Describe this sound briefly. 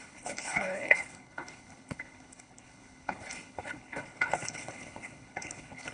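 Wooden spoon stirring and scraping sliced vegetables in hot oil in a nonstick pot, with light sizzling.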